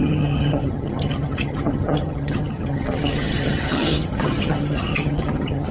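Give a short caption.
Wet chewing and squishing of raw offal.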